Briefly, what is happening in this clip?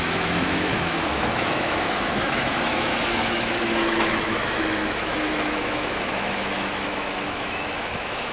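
Road traffic, mostly cars plus a coach, driving over a level crossing: engines running and tyres on tarmac as a steady rumble.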